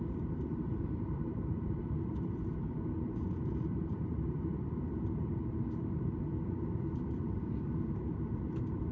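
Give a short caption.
Steady low drone inside the cabin of a Boeing 737-900 standing still with its engines at idle and the air-conditioning running, with a few steady hums over it.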